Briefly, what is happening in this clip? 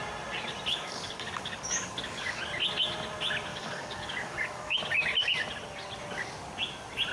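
Red-whiskered bulbuls singing and calling: a busy run of short chirps and warbled phrases.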